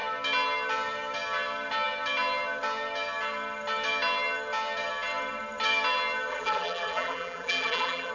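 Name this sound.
church bell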